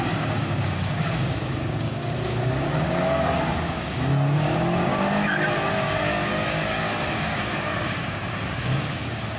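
Subaru Impreza WRX wagon's turbocharged flat-four engine revving up and down as the car slides on a wet skidpan, over the hiss of tyres and spray on the water-covered surface.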